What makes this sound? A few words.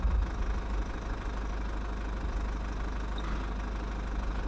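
engine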